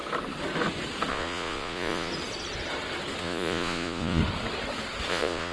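Mountain bike rolling along a wet dirt trail: a steady rush of tyre and wind noise on the microphone, with a few short rattles and knocks from the bike.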